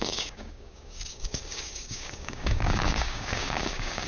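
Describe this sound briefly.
Hands crushing and crumbling pressed baking soda in a pile of loose powder: a crisp, continuous crunching and crackling.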